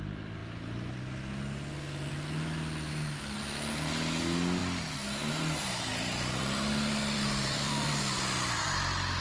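Off-road 4x4's engine revving as it climbs a muddy track, the revs rising and falling with the throttle and the sound growing louder as the vehicle comes close.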